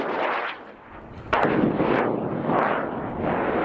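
High-power rocket motor noise in flight: the M2203 booster's rushing burn drops away under a second in. About one and a half seconds in, a sudden loud crackling burn starts up, consistent with the cluster of J381 motors air-starting in flight.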